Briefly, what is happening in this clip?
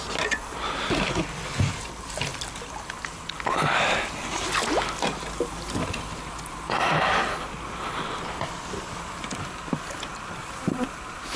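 Water splashing and sloshing in irregular bursts, with a few sharp knocks in between, as a hooked wild carp thrashes at the surface while it is played in.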